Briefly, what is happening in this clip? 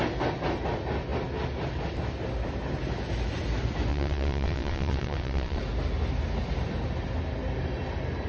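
Freight train of tank cars and covered hoppers rolling past: a steady rumble of wheels on rail, with repeated clacks as the wheels cross rail joints.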